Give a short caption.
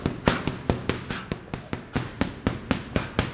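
Gloved punches landing on leather focus mitts.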